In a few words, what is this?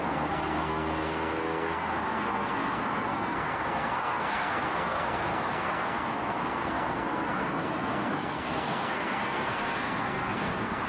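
jet aircraft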